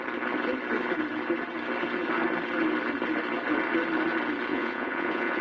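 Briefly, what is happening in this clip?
AM radio receiver playing a steady hiss of static through its small speaker, with no clear words.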